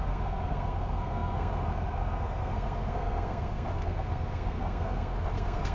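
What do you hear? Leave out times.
Scania Omnicity (CN230UB) bus at road speed, heard from the saloon.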